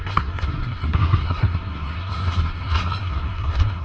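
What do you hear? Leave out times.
Wind buffeting the camera microphone with a steady low rumble.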